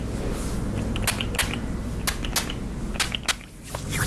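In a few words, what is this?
spray bottle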